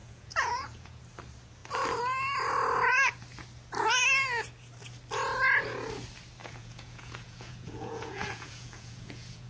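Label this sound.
kitten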